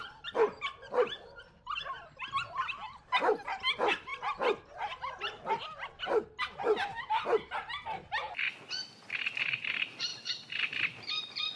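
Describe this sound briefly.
A run of animal calls.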